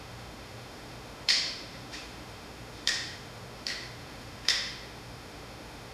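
Long-nosed butane utility lighter clicked five times as its igniter is pressed at a candle wick: sharp clicks, three louder and two softer, each with a short echo.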